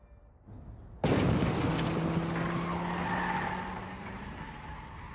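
A car skidding with its tyres squealing and its engine running. It starts suddenly about a second in and fades away gradually.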